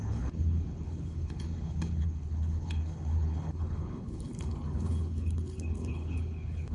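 Steady low background hum with a few faint ticks, and a quick run of high chirps about four and a half seconds in.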